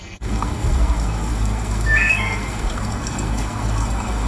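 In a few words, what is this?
stream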